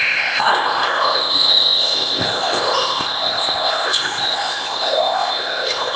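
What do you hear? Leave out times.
A basketball being dribbled on a hardwood gym floor, with repeated bounces, amid spectators' voices echoing in the hall. High squeaks from sneakers on the court come and go.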